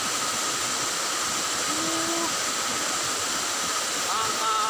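Water of a small irrigation ditch flowing steadily, with a brief louder pitched, voice-like sound near the end.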